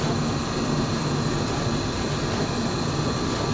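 Pick-and-place machine running: a steady mechanical whir and hiss with a constant high whine, and faint clicks as the placement head moves.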